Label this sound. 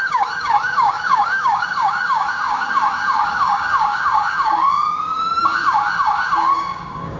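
siren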